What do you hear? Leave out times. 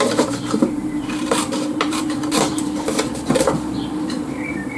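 Scissors snipping through designer paper, cutting off corners: runs of quick sharp snips with short pauses between them, and the paper rustling as it is turned.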